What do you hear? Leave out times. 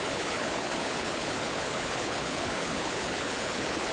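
Small waterfall pouring down a rock face into a pool: a steady rush of falling water.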